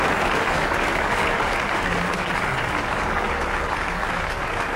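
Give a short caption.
Audience applauding in a theatre, many hands clapping together and slowly fading away.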